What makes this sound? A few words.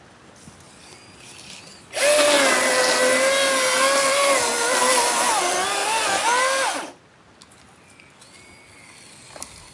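chainsaw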